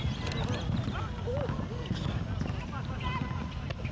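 Indistinct voices of several people talking in the background, with no clear words, over a low steady rumble; a sharp click near the end.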